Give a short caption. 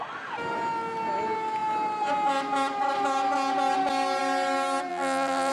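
Emergency vehicle sirens passing close by in a run of short cuts.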